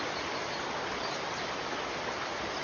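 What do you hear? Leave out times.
Steady rain falling on leaves and foliage, an even hiss of water.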